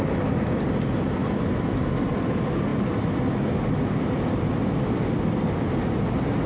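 Steady cabin noise inside an Airbus A320 airliner in flight: a loud, even rumble of engines and airflow, with a faint steady hum over it.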